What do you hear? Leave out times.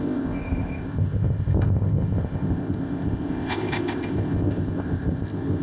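Hidromek 102B backhoe loader's diesel engine running steadily while the machine moves about.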